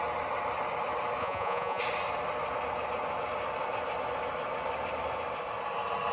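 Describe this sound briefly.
Model freight train rolling past on the layout: a steady clatter of the cars' wheels on the rails, with little low rumble.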